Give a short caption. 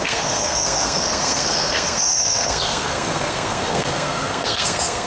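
A bird's high, thin chirping trill over a quiet open-air background, with a few scattered sharp clicks.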